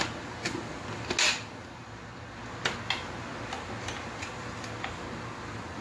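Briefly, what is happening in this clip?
Karaca Blendfit&Go personal blender run in about eight short pulses, blending fruit and yogurt. Each pulse.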